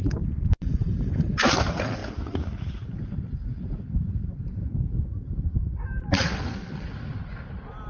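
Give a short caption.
Aerial fireworks bursting overhead.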